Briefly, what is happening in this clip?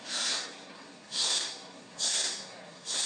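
A person blowing up a latex balloon by mouth.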